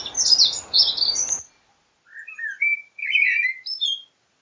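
Garden songbirds singing: a quick high twittering over a faint hiss, both cutting off abruptly about one and a half seconds in, then a lower warbled phrase of a few notes.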